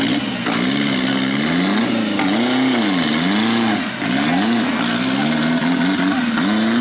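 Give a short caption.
Off-road buggy engine revving hard, its pitch rising and falling over and over as the throttle is worked.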